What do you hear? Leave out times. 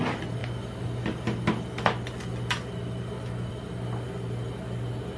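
Metal spatulas clattering against a steel ice-roll cold plate.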